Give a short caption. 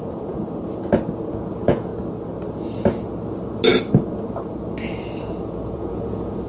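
Metal fork clicking against dishes as food is handled.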